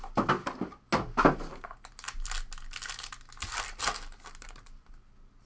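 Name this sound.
card pack wrapper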